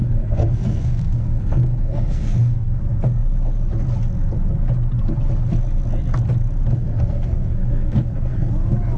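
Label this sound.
boat motor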